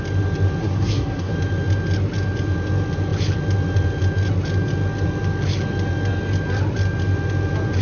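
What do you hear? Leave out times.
Laser engraving machine running a raster engraving job on a beech wood plate. A steady low hum runs under a whining motor tone that drops out briefly at short regular intervals as the head changes direction.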